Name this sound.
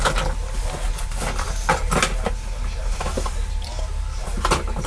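clicks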